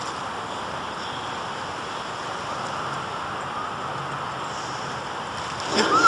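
Steady rushing outdoor noise of wind or surf on the microphone. About five and a half seconds in there is a brief louder sound with a short chirp.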